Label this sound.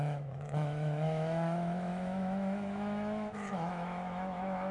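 rally car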